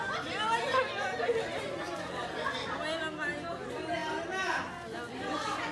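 Several voices talking and chattering at once, with no single clear speaker.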